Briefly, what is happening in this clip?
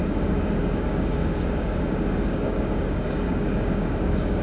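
Steady drone of an idling vehicle heard from inside its cab: an even hum with a few constant tones that does not change.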